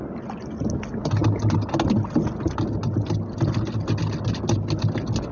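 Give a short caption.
Small outrigger fishing boat's engine running with a steady low hum, under wind and waves, with frequent sharp ticks.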